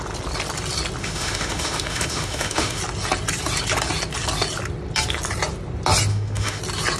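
Slotted metal spatula stirring and scraping thick chili sambal around a metal pan, with small clinks of metal on metal and one sharper clink about five and a half seconds in.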